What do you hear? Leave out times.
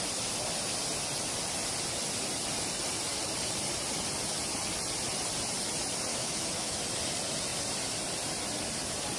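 Steady rushing roar of a waterfall, an even hiss of falling water with no breaks.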